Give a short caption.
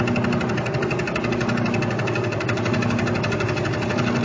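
Bridgeport Series 1 milling machine running a roughing end mill through a light final pass in climb milling on a T-nut blank: a steady machine hum with a rapid, even pulsing of the cutter's teeth in the cut.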